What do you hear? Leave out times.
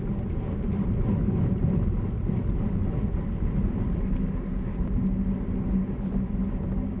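Steady wind rush over a bike-mounted camera's microphone, with tyre and road noise from a road bike ridden at race speed, about 35 to 45 km/h.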